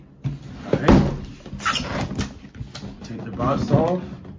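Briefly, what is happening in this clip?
Cardboard box being handled and torn open: packing tape and cardboard tearing and flaps scraping, with many irregular knocks on the box.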